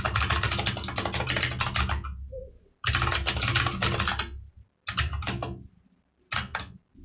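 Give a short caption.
Typing on a computer keyboard.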